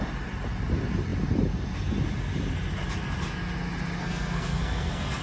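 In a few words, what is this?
diesel train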